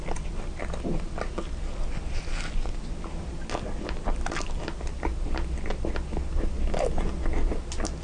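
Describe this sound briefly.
Close-miked mouth sounds of a person chewing soft cream-filled red bean bread: many small clicks and squelches from the mouth.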